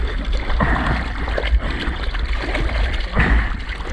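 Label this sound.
water splashing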